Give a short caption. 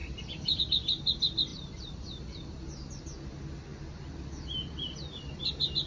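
Small songbirds in an aviary chirping and singing.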